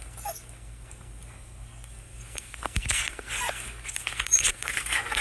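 Six-week-old German Shepherd puppies giving short high whines and yips, a few at first and more later, with scattered sharp clicks and knocks from about two seconds in.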